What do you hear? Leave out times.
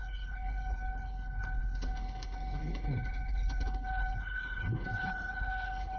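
2002 Ford Thunderbird's 3.9-litre V8 idling in park, a steady low hum, under a steady high-pitched whine.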